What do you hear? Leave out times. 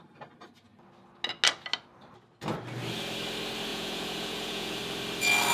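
Table saw running and ripping maple into thin strips.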